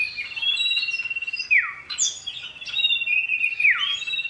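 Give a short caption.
Common iora (cipoh) singing.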